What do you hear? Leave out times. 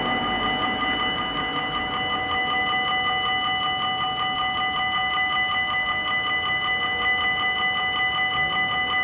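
Level-crossing warning bells ringing in a fast, steady pulse, warning of an approaching train while the barriers lower.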